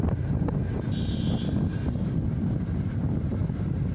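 Cargo truck driving at highway speed, heard from inside the cab: a loud, steady low rumble of engine and road noise. A short high-pitched beep sounds about a second in.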